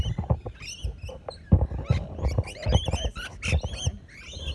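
Flock of rainbow lorikeets chattering as they feed, a dense run of quick high screeches and squeaks, mixed with frequent short low knocks.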